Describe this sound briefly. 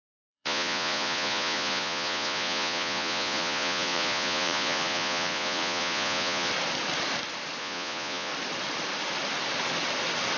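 Mountain stream water rushing over rock slabs and small cascades, a steady loud rush.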